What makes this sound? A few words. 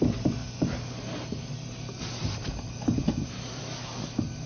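rag wiping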